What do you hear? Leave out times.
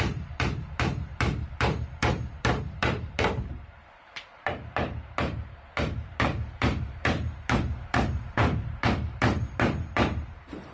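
A hammer nailing a wooden trim strip onto a plank wall.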